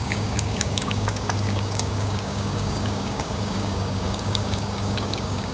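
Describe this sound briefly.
Cats crunching dry kibble: a steady run of small crunches and clicks over a low steady hum.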